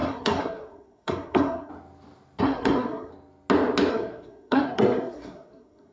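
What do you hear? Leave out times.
Carving gouge being driven into cherry wood by strikes on its handle: a series of sharp wooden knocks, each trailing off as the blade cuts, in quick groups of two to four with short pauses between.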